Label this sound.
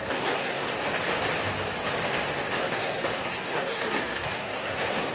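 rain on roof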